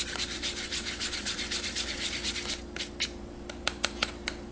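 A stir stick scraping rapidly and rhythmically around the inside of a small cup, mixing water into gold acrylic paint. A bit under three seconds in the scraping stops, and a few separate light clicks follow.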